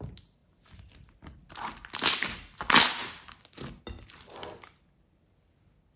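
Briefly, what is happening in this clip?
Hands squeezing, folding and stretching a large mass of thick, glossy slime: wet squelching with quick irregular runs of clicks and crackles, broken by two short pauses.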